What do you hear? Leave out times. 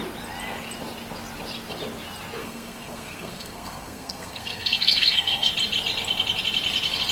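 Small birds of a ground-feeding flock chirping and calling.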